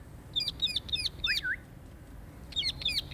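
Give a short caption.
Pet green parakeets calling.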